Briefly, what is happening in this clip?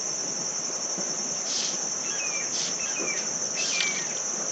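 Summer insects droning in a steady high chorus.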